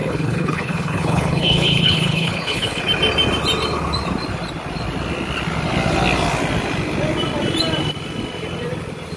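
Motorcycle engine running while riding through street traffic, with road and traffic noise throughout. Short high beeps come about a second in and again near the end.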